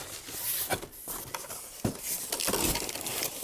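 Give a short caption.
Cardboard shipping box being opened and handled: flaps rustling and scraping, with scattered short knocks and taps.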